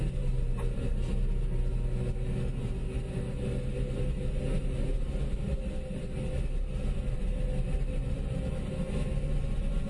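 Citroën DS3 being driven at speed, its engine running under load with steady road and tyre noise, heard from inside the cabin. The engine's steady note changes about two and a half seconds in.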